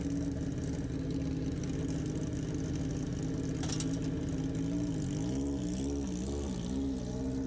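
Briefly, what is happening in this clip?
Sport bike's inline-four engine idling steadily, its note wavering.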